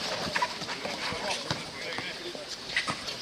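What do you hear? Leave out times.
A basketball bouncing on an outdoor court during a streetball game, with players' footsteps and indistinct voices.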